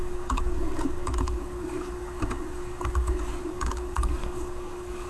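A few separate keystrokes on a computer keyboard, over a faint steady low hum.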